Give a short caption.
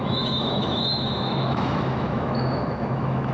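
Sneakers squeaking on a hardwood gym court.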